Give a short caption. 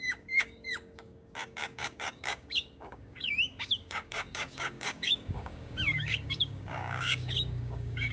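Javan myna chattering: rapid runs of dry clicks mixed with short whistled notes that slide up and down, broken by harsh squawks.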